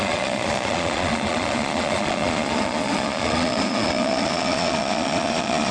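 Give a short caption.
Interior running noise of a Nagoya Municipal Subway 6000 series car with its original Toshiba GTO-VVVF traction equipment.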